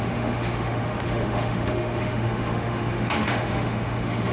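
Stainless-steel kitchenware knocking: two quick clanks close together about three seconds in, over a steady low hum.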